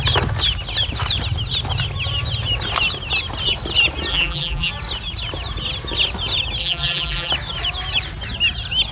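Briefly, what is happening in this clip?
Ducklings peeping.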